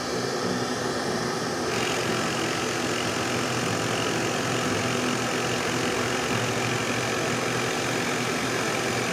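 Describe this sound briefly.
Old benchtop drill press running as a large Forstner bit bores into a wooden board, together with the rush of a vacuum pulling chips away through a dust pickup in the fence behind the bit.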